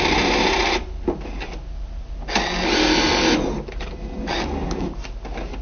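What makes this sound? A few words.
bill validator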